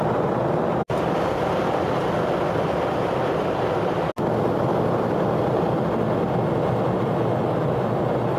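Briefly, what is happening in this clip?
Airliner cabin noise on the approach.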